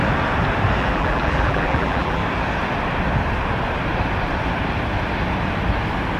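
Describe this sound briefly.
Steady traffic noise from a busy multi-lane city street: a continuous wash of cars, buses and trams with no single vehicle standing out.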